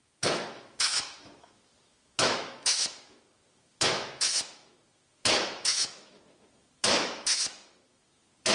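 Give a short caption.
Flanging tool snapping along the edge of sheet-steel door panel, pressing a stepped flange into it one bite at a time.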